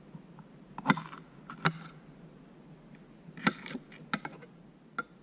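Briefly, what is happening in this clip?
A knife slicing a firm, unripe bell pepper into strips on a wooden cutting board.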